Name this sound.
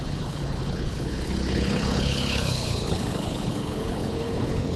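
boat engine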